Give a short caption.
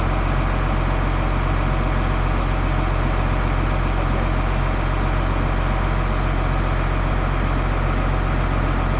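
Case IH 240 tractor's diesel engine idling steadily.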